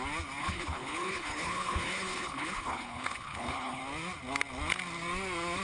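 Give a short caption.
Off-road dirt bike engine revving up and down with the throttle as it is ridden over a rough trail.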